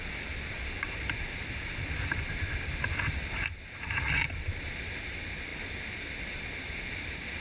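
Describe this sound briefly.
Whitewater rapids of a waterfall rushing steadily.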